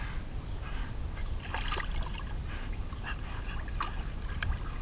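Pool water softly lapping and trickling around dogs wading in it, with small drips and a slightly louder splash about two seconds in.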